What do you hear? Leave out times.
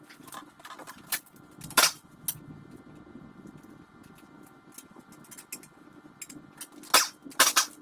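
Scattered sharp metallic clanks and clicks from removing a front wheel's bolts and taking the wheel off, in small clusters, over a steady low hum.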